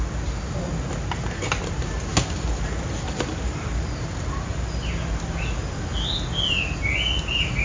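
A bird sings a short run of whistled chirps that glide up and down, about five and a half seconds in, over a steady low room hum. A few light clicks come earlier.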